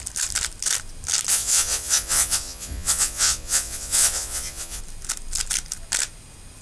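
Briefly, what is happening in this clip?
Plastic 3x3 speedcube being turned very fast by hand.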